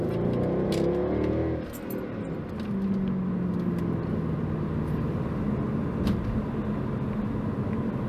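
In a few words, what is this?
car engine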